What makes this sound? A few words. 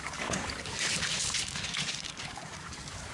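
water splashing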